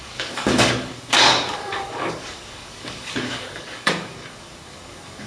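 Light knocks and clunks on plastic as flour is spooned from a tub into a stand mixer's bowl and the mixer head is tilted up. There are five or six separate knocks, the loudest about one and a half seconds in. The mixer motor is not running.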